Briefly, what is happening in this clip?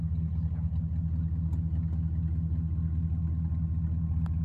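BMW E39 540i's 4.4-litre V8, warmed up, idling steadily.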